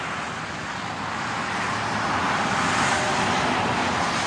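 Road noise from a car driving on a highway: a steady rush of tyres and wind that swells gently toward the middle and eases off near the end.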